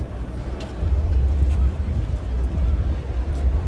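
Outdoor street ambience: a low rumble that grows louder about a second in, under faint background voices.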